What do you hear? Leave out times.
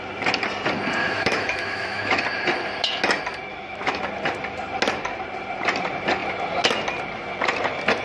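Automatic wire-forming machine bending steel wire into square belt buckles, running with a continuous rapid clatter of metal clicks and clacks over a steady hum.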